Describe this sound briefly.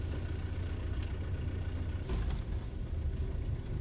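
The inboard engine of a 50-foot sailboat running slowly under way, a steady low drone.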